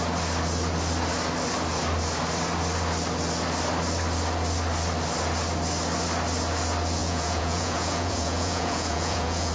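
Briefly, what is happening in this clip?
Stationary steam engine, a Ruston & Hornsby 10HR single-cylinder diesel engine converted to run on steam, running steadily with an even, fast mechanical rhythm over a constant low hum and hiss.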